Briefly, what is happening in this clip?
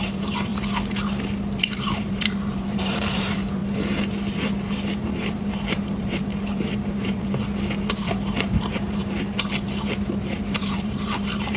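Chunks of freezer frost and shaved ice being bitten and chewed: many small crunches and crackles, over a steady low hum.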